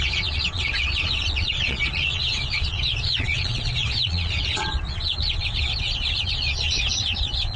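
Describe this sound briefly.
A large brood of young chicks peeping nonstop: many short, high, falling notes overlapping, with a low steady hum beneath.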